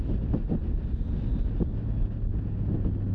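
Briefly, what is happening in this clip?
Wind rushing over the microphone of a motorcycle at cruising speed, the loudest sound, with the Yamaha XSR900's inline three-cylinder engine running steadily underneath.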